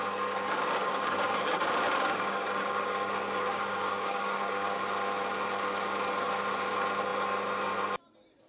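Bench drill press running, its bit drilling through thin sheet metal: a steady motor hum with a harsher cutting noise over it, which cuts off suddenly near the end.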